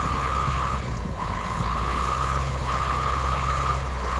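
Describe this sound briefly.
TAF forestry skidder's diesel engine running steadily under load while its winch cable drags a felled log in, with a steady high whine running alongside the engine.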